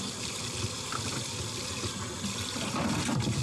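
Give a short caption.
Kitchen tap running steadily into a sink while dishes are washed.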